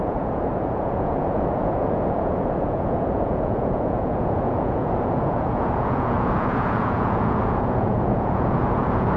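Video installation's soundtrack: a steady rushing roar with no speech, swelling brighter about six and a half seconds in and again near the end.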